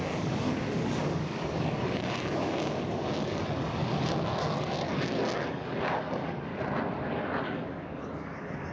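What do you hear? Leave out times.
Su-35 jet fighter flying low overhead on afterburner.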